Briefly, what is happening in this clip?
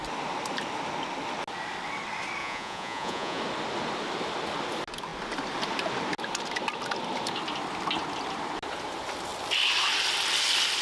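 Steady rush of running water, with scattered light taps and knocks from cooking work.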